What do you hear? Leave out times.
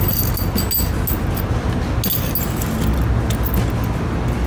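Indian ringneck parakeet pecking at a hard plastic container, its beak making scattered light clicks and taps over a steady low hum.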